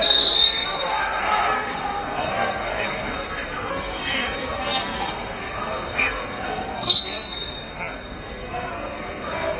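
A referee's whistle blows sharply once at the very start and again briefly about seven seconds in. Between the two blasts spectators and coaches shout and talk, echoing in a gym.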